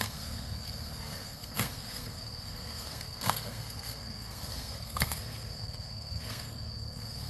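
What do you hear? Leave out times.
Insects, crickets, trilling in a steady high-pitched drone, with scattered soft clicks and knocks.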